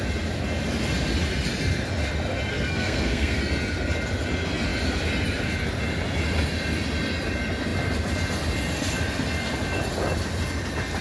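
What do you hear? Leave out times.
Freight cars of a passing train rolling by close at hand: a loud, steady rumble and clatter of steel wheels on the rails.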